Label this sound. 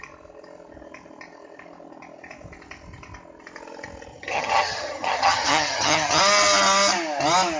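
chainsaw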